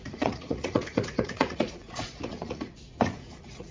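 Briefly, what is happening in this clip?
A utensil stirring flour into thick mashed-banana batter in a mixing bowl: a run of quick soft taps and scrapes against the bowl.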